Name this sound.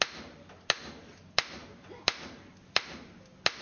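hammer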